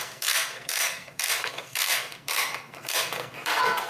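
Plastic toy crane truck's hand-cranked winch being wound, giving a rasping creak with each turn of the crank, about two a second.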